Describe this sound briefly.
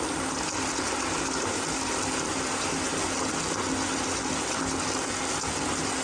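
Water running steadily from the tap into a bathtub as it fills.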